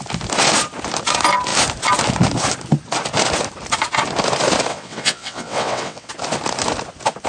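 Dry leaves and brush rustling and crunching in irregular scrapes as an overgrown yard is cleared by hand, with a few short, sharper knocks about one to two seconds in.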